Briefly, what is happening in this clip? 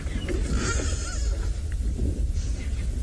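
Low steady rumble of an idling safari vehicle's engine.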